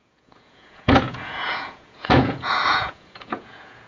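Two knocks about a second apart, each followed by a brief scraping rustle, then a few faint clicks.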